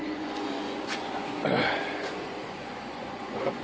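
Steady hum of the Opel Signum's 2.2 four-cylinder engine idling, with one short louder sound a little before one and a half seconds in.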